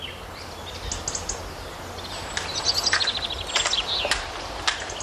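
Hooves of a pack animal clopping at a walk, starting about two and a half seconds in at roughly two steps a second, with small birds chirping.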